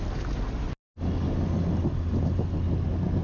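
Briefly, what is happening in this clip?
Lifted Jeep driving off-road, its engine a steady low drone under heavy wind noise on a camera mounted outside the vehicle.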